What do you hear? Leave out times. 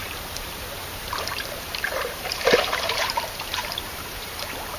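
A hooked carp splashing at the water surface as it is played on the line.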